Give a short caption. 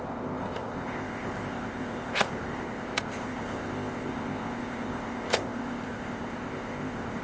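Steady background hum with a handful of sharp, isolated clicks.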